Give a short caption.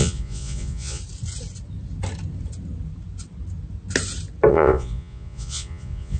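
Handling of fine jewellery wire and tools on a tabletop: crackly rustles and small taps as wire is drawn off a spool.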